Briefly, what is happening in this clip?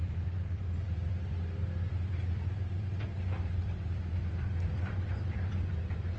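Hitachi hydraulic excavator's diesel engine running steadily, with occasional knocks and clanks as it digs and moves on its steel tracks.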